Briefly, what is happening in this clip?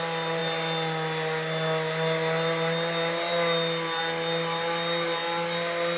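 Electric rotary sander running steadily with its sanding disc rubbing on an aluminium truck rim.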